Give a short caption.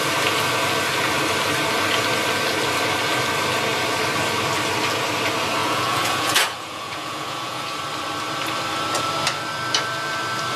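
Hot oil sizzling and bubbling in a wok as a vegetable kakiage fritter deep-fries.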